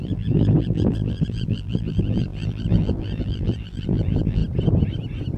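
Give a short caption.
A pack of African wild dogs twittering: many short, high, bird-like chirps in quick succession from several dogs at once, over a low rumble.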